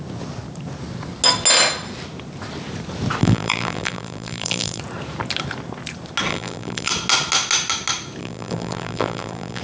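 Metal fork clinking and scraping against a small ceramic bowl while stirring rehydrated meat: two sharp clinks about one and a half seconds in, a few scattered taps, then a quick run of about eight ringing clinks around seven to eight seconds in.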